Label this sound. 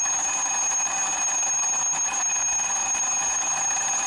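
alarm clock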